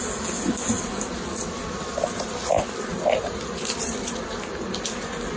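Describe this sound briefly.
Honeybees buzzing steadily over an open hive.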